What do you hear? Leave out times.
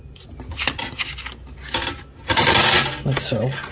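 A metal meter stick clattering and knocking against the desk and cardstock as it is moved and set down, with paper being handled. There are a few separate sharp knocks.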